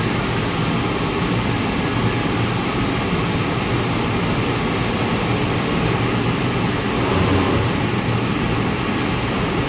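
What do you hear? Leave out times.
Two-colour UV-drying screen printing machine running: a steady mechanical whirr with a low hum, and a few faint clicks.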